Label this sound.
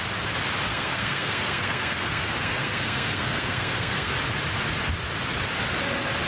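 hiss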